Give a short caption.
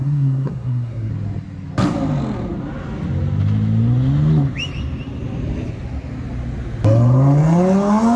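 Cars' loud exhausts revving and accelerating hard, one after another. There are quick rev blips rising and falling in pitch.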